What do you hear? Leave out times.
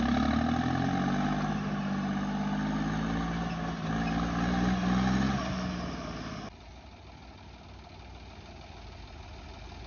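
Modified tractor's engine revving hard under load as it lifts its front wheels off the ground in a wheelie; the note rises and holds.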